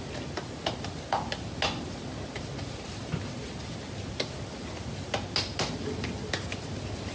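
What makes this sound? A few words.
hamburger patty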